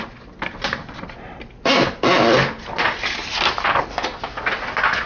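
Hands working the paper-bail rollers and platen of a 1955 Halda Star desktop typewriter: scattered metal clicks and knocks, with a louder rubbing scrape about two seconds in.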